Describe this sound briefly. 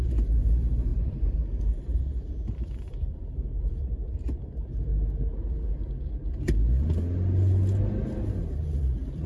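Off-road vehicle's engine running with a heavy low rumble inside the cabin while driving over sand dunes.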